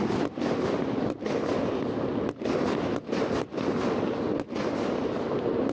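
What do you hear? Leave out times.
A long-burning consumer firework spraying sparks.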